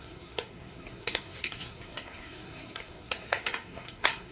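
Close-up chewing of a bite of milk chocolate with crispy hazelnut praline bits: scattered sharp little crunches, irregular, the loudest about four seconds in.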